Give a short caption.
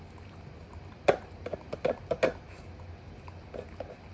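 Toy poodle lapping water from a stainless steel bowl: irregular wet laps and licks in clusters with short pauses, ending with the dog licking the bowl clean.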